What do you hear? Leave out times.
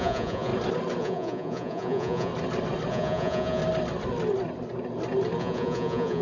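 Domestic sewing machine stitching a fabric seam, running steadily with a whine that rises and falls in pitch a few times.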